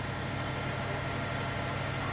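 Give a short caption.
An engine idling steadily: a constant low hum that does not change.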